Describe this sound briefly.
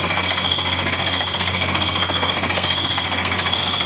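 Water well drilling rig drilling on compressed air from a portable air compressor: a steady, loud, dense mechanical clatter with a faint, even pulse.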